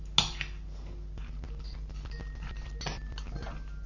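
Metal spoon stirring a thick mayonnaise-and-chicken filling in a glass mixing bowl, scraping and clinking against the glass. A sharp clink about half a second in and another about three seconds in, with lighter scrapes and faint glass rings between.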